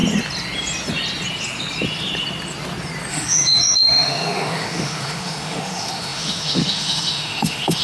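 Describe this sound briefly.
Wild birds chirping in short, high phrases a few times over faint forest ambience.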